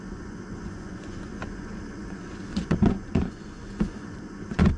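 Knocks and clunks of gear being handled, a cluster about three seconds in and a louder one near the end, over a steady low rumble.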